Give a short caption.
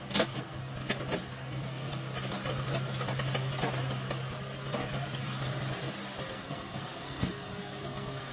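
Hitachi ZX70 7-ton excavator's diesel engine running steadily under hydraulic load as the boom and bucket are worked.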